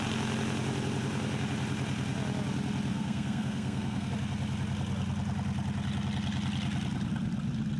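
Nine-cylinder Pratt & Whitney R-1340 Wasp radial engine of a North American T-6 Texan (Navy SNJ) running steadily at taxi power, with a fast, even firing beat, as the aircraft taxis and turns.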